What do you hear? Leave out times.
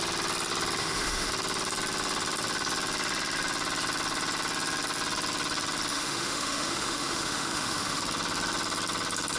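Scratch-built V-twin model steam engine, with 8 x 10 mm cylinders, running steadily under steam.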